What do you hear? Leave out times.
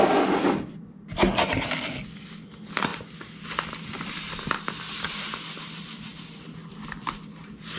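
Kitchen handling sounds: a wooden cutting board is scraped across the counter and a plastic mixing bowl is set down with a few knocks.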